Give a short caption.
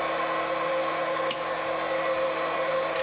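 Small electric pump motor running at one steady pitch, pumping the water out of the old water heater.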